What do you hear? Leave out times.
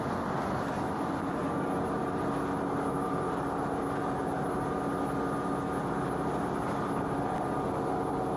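A passenger boat's engine running steadily.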